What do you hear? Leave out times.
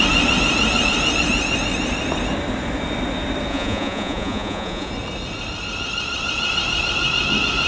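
Class 350 Desiro electric multiple unit running.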